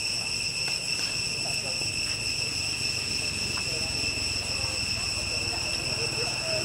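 Steady, high-pitched insect chorus that holds several even tones without a break, with faint short chirping calls underneath.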